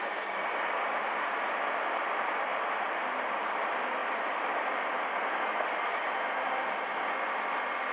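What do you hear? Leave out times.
Honda Hornet 250 motorcycle engine revving up as the bike accelerates.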